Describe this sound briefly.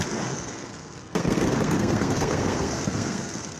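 Aerial firework shells bursting overhead in a dense, continuous barrage of bangs and crackle.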